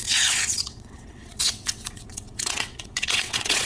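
Clear plastic wrapper being torn and peeled off a Mini Brands capsule ball. A loud rip comes just after the start, then the plastic crinkles and crackles in short bursts as it is pulled away and bunched in the hand.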